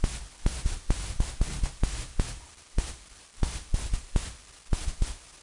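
Camera shutters clicking in quick, irregular runs, several clicks a second, thinning out into separate bursts after about two seconds in.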